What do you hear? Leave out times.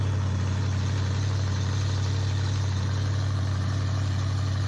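Square-body pickup truck's engine running steadily at the drag strip's starting line.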